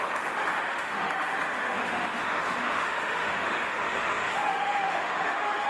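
Audience applauding steadily, with some voices mixed in.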